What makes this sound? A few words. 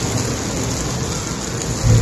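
frying food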